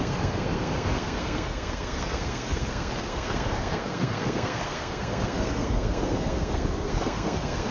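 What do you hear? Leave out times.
Sea waves breaking and washing up the shore in shallow surf, a steady loud noise, with wind buffeting the microphone.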